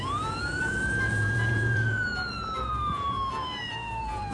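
Police siren: a single wail that rises quickly at the start, then falls slowly for about four seconds, with a short sharp sound just before it ends.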